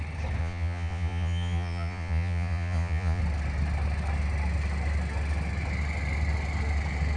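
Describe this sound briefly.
Diesel engine of a 12-wheel truck running steadily at low revs as the truck creeps across a field, a low, even drone.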